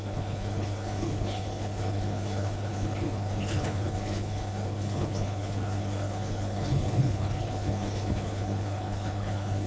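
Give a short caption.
Steady low machine hum with several unchanging tones, from the running pump and plumbing equipment of an aquarium tank.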